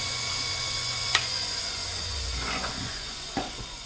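TDR 82B drill grinder's motor and wheel running with a steady hum and high whine, fading gradually as it winds down. A sharp metallic click about one and a half seconds in, and a couple of faint knocks as the drill-holding fixture is handled.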